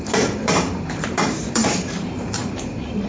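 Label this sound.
spoon on plate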